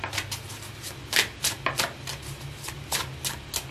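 A tarot deck being shuffled by hand: a quiet run of irregular card snaps and clicks.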